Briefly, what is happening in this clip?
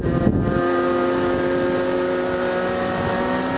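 2006 Mini Cooper S JCW's supercharged four-cylinder engine, heard from inside the cabin, running hard at high revs with its pitch slowly climbing.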